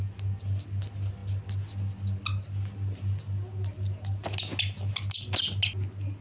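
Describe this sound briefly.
Newborn macaque crying.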